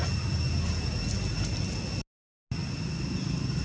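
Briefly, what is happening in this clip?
Steady outdoor background noise.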